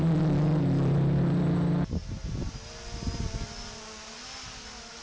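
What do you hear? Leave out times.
A multicopter's electric motors and propellers running. First comes a loud, steady hum.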